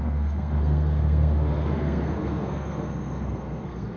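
Low rumble of a passing motor vehicle that comes in at the start and fades away near the end.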